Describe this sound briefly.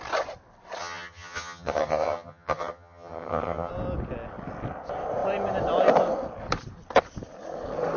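Skateboard wheels rolling on smooth concrete, broken by sharp clacks of the board: tail pops, landings and the board hitting the ground on flip-trick attempts.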